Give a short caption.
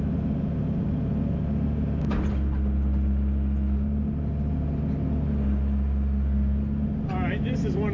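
Diesel excavator engine running steadily, heard from inside the cab, its note rising and falling as the hydraulics take load while the boom and thumb work.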